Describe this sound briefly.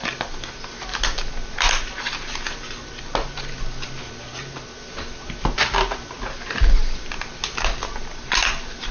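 Hands opening a small cardboard trading-card box and sliding the card out, making scattered irregular clicks, taps and short rustles of cardboard and plastic.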